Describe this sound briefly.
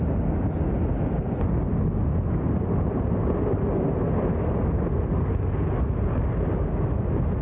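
Space Shuttle Main Engine, a liquid-hydrogen/liquid-oxygen rocket engine, firing on its test stand: a loud, steady, deep rumble that holds unchanged.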